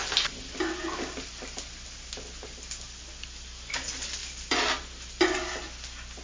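Bacon grease sizzling and popping in a nonstick frying pan with the burner just turned off, while a utensil scrapes and taps against the pan a few times as the bacon strips are lifted out.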